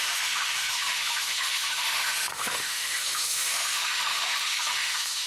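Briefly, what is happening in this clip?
Liquid ladled and poured over cow hooves in a wok, a steady splashing hiss.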